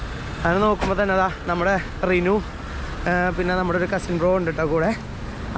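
A person talking in short phrases over the steady low noise of street traffic, cars and buses passing nearby.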